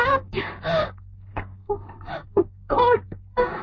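A woman's voice in short, breathy, high-pitched cries or gasps, about ten of them in quick succession.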